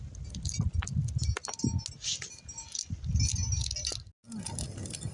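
Small livestock bells clinking irregularly among a grazing flock of sheep and goats, with gusts of wind rumbling on the microphone.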